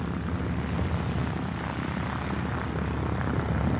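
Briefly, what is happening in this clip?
Light-aircraft piston engines and propellers running throughout.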